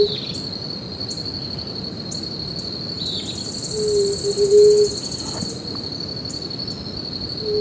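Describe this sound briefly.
Tropical forest ambience: an insect's steady, high-pitched trill runs on.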